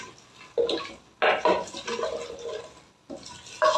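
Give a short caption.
Wooden spoon stirring sliced onions and garlic frying in oil in a clay pot, in separate scraping strokes against the pot's sides and bottom.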